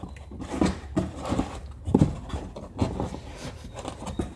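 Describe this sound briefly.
Cardboard box flaps and foam packing rustling and scraping in irregular scuffs as packing is worked out of a monitor box by hand.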